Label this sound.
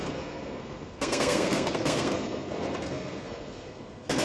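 fireworks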